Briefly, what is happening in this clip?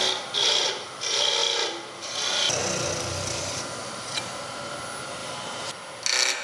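Wood lathe spinning a small ash blank while a gouge cuts it in repeated short passes, each pass a hissing scrape of steel on wood, with the lathe running steadily between cuts.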